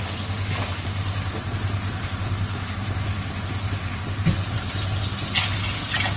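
Water being poured into a pot of fried chicken pieces: a steady rushing hiss, with a couple of light knocks near the end.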